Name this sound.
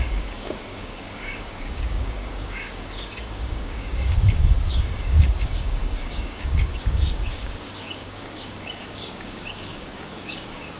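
bird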